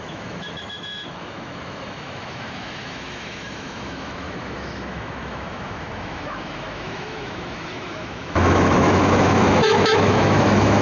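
Steady distant hum of town traffic. About eight and a half seconds in it cuts to loud roadside traffic: a city bus passes close and a vehicle horn sounds briefly.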